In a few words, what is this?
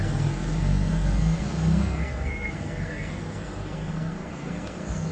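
bird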